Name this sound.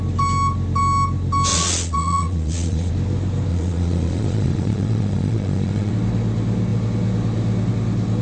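truck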